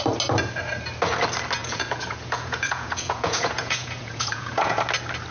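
Cutlery clinking and scraping on plates as people eat: irregular light clinks, a few of them louder, over a faint steady low hum.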